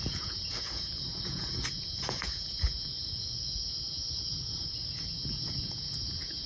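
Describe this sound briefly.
Steady high-pitched chorus of night insects, faint.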